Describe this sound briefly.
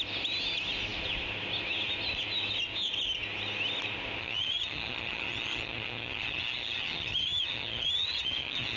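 A dense chorus of high chirping animal calls that keeps going throughout.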